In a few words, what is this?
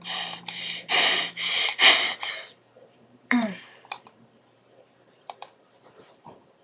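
human voice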